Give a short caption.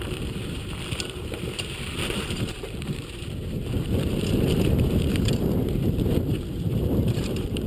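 Mountain bike rolling over a dirt and rocky trail: tyres crunching and the bike rattling, with wind buffeting the action camera's microphone.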